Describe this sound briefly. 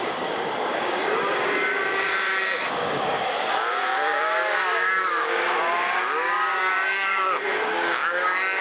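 Calves bawling, one call after another and often several at once.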